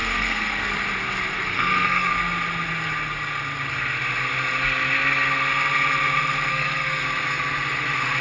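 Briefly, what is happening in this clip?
1995 Ski-Doo Grand Touring snowmobile's two-stroke engine running under way across open snow.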